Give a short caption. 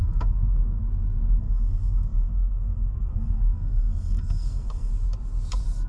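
Cabin noise of a Skoda Scala 1.5 TSI four-cylinder turbo petrol hatchback driving on a wet road: a steady low engine and road rumble, with scattered sharp ticks throughout.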